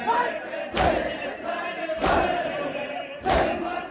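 A crowd of mourners chanting a noha together, with loud unison chest-beating (matam) strikes, one about every second and a quarter, three in all.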